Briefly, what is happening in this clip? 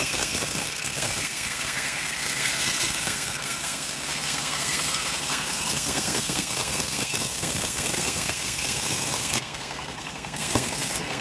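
Homemade band sawmill running, its blade sawing lengthwise through a hard jowar log.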